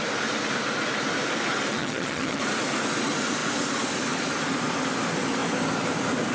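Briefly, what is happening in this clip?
ChME3 shunting diesel locomotive, with its six-cylinder ČKD diesel running, moving slowly past at the head of a train of covered hopper wagons.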